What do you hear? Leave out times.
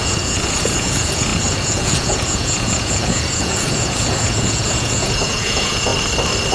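Crickets chirping steadily, several insects at different high pitches.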